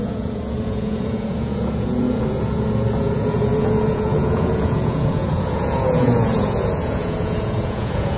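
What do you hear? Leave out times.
Atlas 160W wheeled excavator's diesel engine running as the machine drives closer, growing steadily louder.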